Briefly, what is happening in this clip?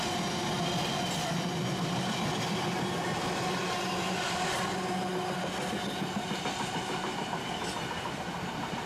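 A long freight train rolling past at speed, its wagon wheels clacking over rail joints, with a steady high squeal from the wheels on the rails.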